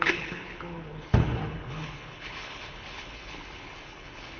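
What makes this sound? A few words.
kitchen items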